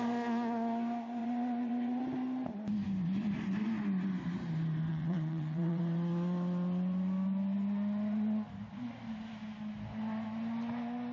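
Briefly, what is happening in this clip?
Rally car engines at high revs, the pitch climbing and dropping in steps with each gear change.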